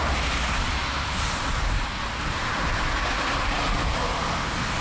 Birds vs. morning traffic
Spring is coming! Going to the tram every morning I noticed that a) it is already becoming bright at 7:30 b) that the birds are singing in the morning and evening. In the morning though, they have to try hard to predominate the noise of traffic.
Cologne, Germany, 1 March 2012, ~08:00